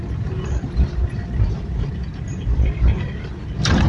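A vehicle driving over a rough gravel road, heard from inside the cabin: an uneven low rumble from the tyres and body, with a loud jolt about four seconds in.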